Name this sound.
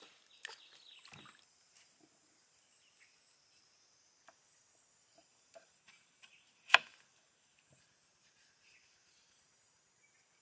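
water splashing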